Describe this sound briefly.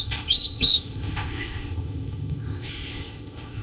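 Newly hatched turkey poult peeping.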